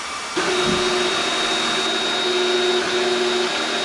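MakerBot Replicator Dual 3D printer running, its stepper motors whining in several steady tones that switch pitch every second or so as the extruder carriage moves. The sound starts abruptly about half a second in.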